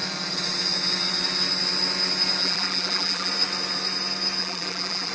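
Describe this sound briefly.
Quadcopter's electric motors and propellers running in a hover, a steady high-pitched whine over a lower hum.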